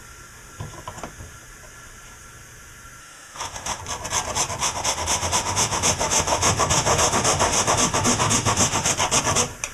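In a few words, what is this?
hand saw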